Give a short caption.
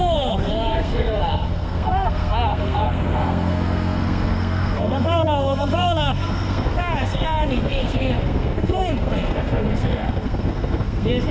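Motorcycle engine running steadily at road speed under wind and road noise. A man's voice calls out and laughs over it at times.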